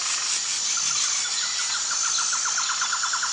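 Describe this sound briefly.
Tropical forest ambience of birds and insects.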